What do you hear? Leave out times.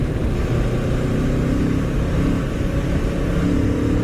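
Kawasaki Z650 parallel-twin motorcycle engine riding at speed, its revs rising in short pulls a few times, under a heavy rush of wind on the microphone.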